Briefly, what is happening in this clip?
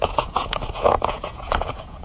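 Close, irregular scraping and rubbing with many sharp clicks and knocks: handling noise while working around a jet ski's open engine bay.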